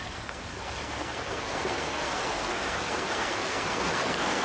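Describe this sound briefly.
Ocean waves breaking on a beach.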